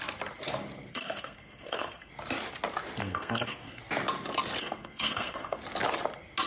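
Metal tongs clinking and scraping against a stainless steel mixing bowl in an irregular run of clinks while tossing a crispy fried fish salad.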